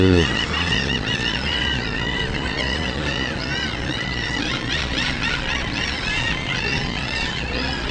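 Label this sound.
bird flock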